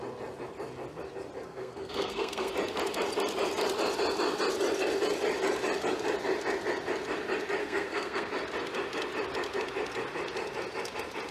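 G scale model steam locomotive and its freight cars running along the garden track with a fast, rhythmic clatter, louder from about one and a half seconds in as the train comes close.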